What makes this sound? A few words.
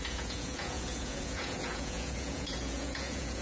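wrench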